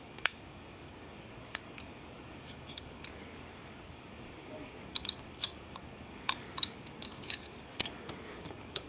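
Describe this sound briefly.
Clicks of a Mauser C96 Broomhandle pistol's parts being handled and fitted during reassembly.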